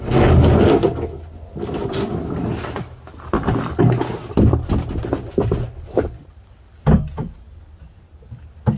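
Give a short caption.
Irregular knocks and scrapes from handling corrugated plastic drain pipe and a plastic catch basin on the ground.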